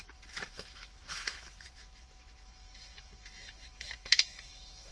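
A sheet of printer paper rustling and crackling as hands fold it and press the crease flat on a tabletop, with scattered short crinkles and a sharper crackle about four seconds in.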